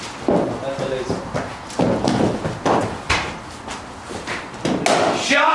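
Footsteps and light knocks in a netted indoor hall, then a single sharp crack near the end as a cricket ball is flung from a sidearm ball-thrower. Voices murmur in the background.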